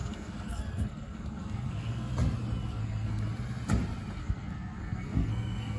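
A motor vehicle's engine hum that swells twice, each time for a second or two, with a faint rising-then-falling whine above it. A few sharp knocks sound along the way.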